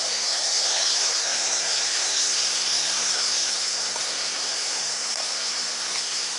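HO-scale model train running on its track: a steady hissing rolling noise with a faint low hum, and a single sharp click about five seconds in.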